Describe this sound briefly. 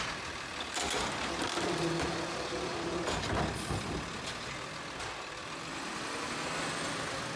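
Diesel engine of a Crane Carrier garbage truck running while its automated side-loader arm lifts and empties a recycling cart.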